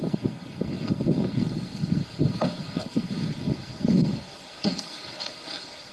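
Throwing knives striking a wooden target board: two sharp knocks about two seconds apart, near the middle and about five seconds in.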